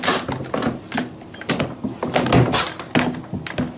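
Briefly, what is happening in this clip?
uPVC door being lifted and worked back onto its hinges.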